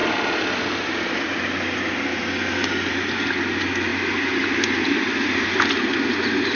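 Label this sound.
combine harvester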